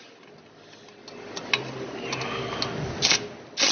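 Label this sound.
power ratchet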